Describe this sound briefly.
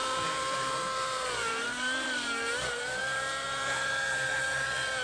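Nitro-powered RC helicopter in aerobatic flight.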